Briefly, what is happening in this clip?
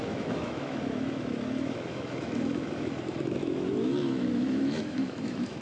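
Beta 300 RR two-stroke single-cylinder enduro motorcycle engine running, its pitch rising and falling as the throttle is worked.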